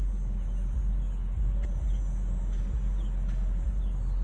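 Steady low rumble of outdoor background noise, with a few faint, short high chirps now and then.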